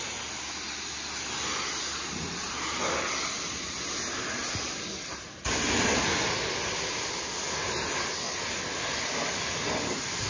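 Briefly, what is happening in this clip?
High-pressure washer lance spraying water onto a car's body panels: a steady, dense hiss with spattering.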